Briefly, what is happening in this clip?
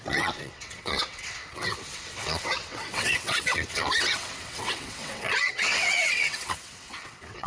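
Agitated wild hogs in a trap grunting and squealing, with several sharp, high squeals.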